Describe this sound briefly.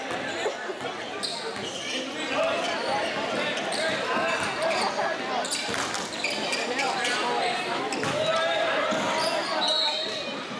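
Basketball game in a gym: many indistinct voices of players and spectators calling out, over a basketball bouncing on the hardwood court, with the echo of the hall.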